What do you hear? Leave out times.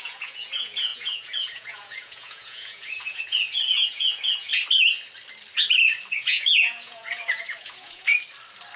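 Caged black drongo giving short chirping phrases that mimic a sooty-headed bulbul, broken by a few loud, brief bursts of wing flapping.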